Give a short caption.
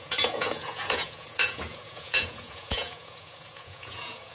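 Thinly sliced onions sizzling as they fry in hot oil in a pressure cooker, stirred with a metal slotted spoon. The spoon scrapes and clacks against the pot.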